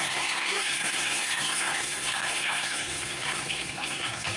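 Chicken pieces deep-frying in hot oil in a pan: a steady sizzle with many small crackling pops, as a perforated metal skimmer lifts the fried pieces out.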